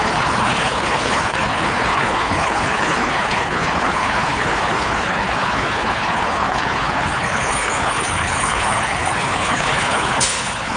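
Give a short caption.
Steady road traffic noise as cars pass on a city street.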